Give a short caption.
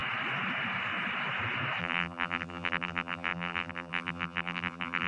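Mack TerraPro truck's diesel engine running steadily in a shop bay, heard as an even rushing noise with no clear beat and no change in level.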